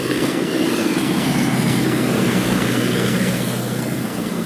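Tractor's diesel engine running under load as it pulls a plough through a harvested paddy field. It grows louder about half a second in as it passes close by, then eases slightly near the end.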